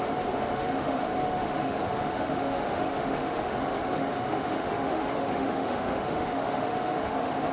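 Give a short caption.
Milling machine running steadily as its cutter cuts into a blued metal part, a constant machine hum with a steady whine.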